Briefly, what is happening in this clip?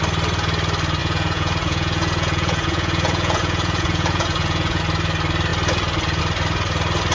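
Engine of a Norwood Frontier OS23 portable bandsaw mill running steadily, with a few faint clicks.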